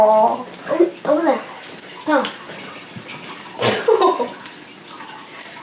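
A small pet dog whining, with a long falling whine at the start and a few shorter whimpers after.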